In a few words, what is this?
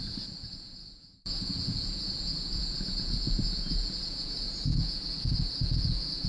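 insects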